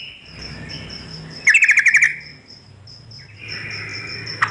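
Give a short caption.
Yellow-vented bulbul (trucuk) calling.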